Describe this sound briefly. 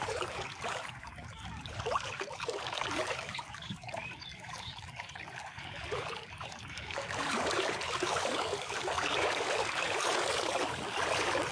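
Water splashing and trickling as a wet gill net is hauled up out of a river by hand, dripping back into the water, with sloshing from wading.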